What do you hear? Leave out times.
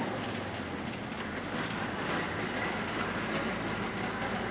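Engine and road noise of a moving road vehicle heard from inside its cabin: a steady drone with a low engine hum.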